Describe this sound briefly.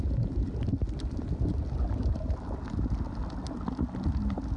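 Underwater sound picked up by a snorkeler's camera.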